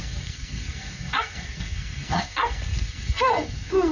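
Bulldog puppy whining in short bursts, about four brief whines across the few seconds, a pair close together in the middle and the later ones sliding down in pitch.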